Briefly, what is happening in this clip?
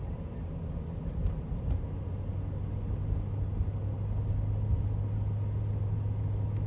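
Road and engine noise inside a moving car's cabin: a steady low rumble.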